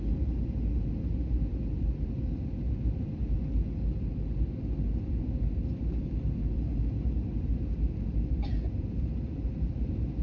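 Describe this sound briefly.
Steady cabin noise inside an Airbus A320 descending on approach: engine and airflow rumble heavy in the low end.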